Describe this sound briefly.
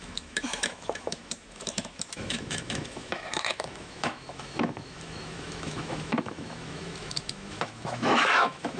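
Light clicks and clatter of hand tools and metal parts being handled, as radiator hose clamps are tightened with a socket tool and a screwdriver.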